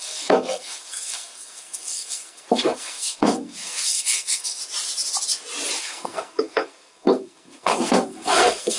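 Turned wooden handle, slick with cutting fluid, being pushed and twisted into the bored hole of an oak mallet head: wood rubbing and scraping on wood, broken by several sharp wooden knocks.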